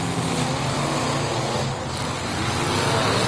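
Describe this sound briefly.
Several full-size demolition derby cars racing a figure-8 dirt track, their engines revving, with several pitches rising and falling over one another as the cars accelerate and slow through the turns.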